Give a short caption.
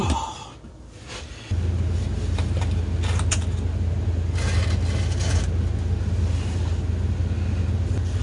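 Scattered light clicks and knocks of metal parts and tools being handled under a car, beside its transmission.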